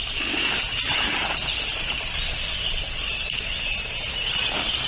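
Lakeside ambience: a steady high chorus of distant birdsong over a low rumble, with faint soft rustling about a second in.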